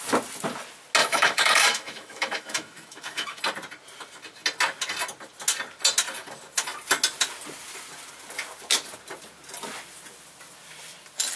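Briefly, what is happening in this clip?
Hand socket ratchet being worked on bolts under the minivan.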